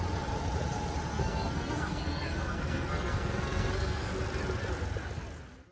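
Busy street ambience: a steady low rumble of traffic mixed with the chatter of passers-by. It cuts off abruptly near the end.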